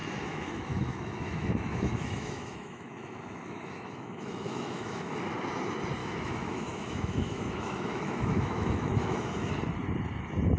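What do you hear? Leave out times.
Gas torches burning steadily as 4 mm bitumen waterproofing membrane is torched onto a roof, a continuous rushing noise whose low rumble swells now and then.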